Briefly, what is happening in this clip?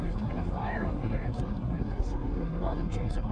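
Steady road and engine rumble inside a car cruising along a highway, with faint speech now and then.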